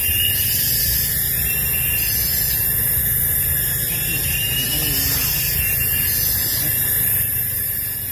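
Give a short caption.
Tropical forest chorus.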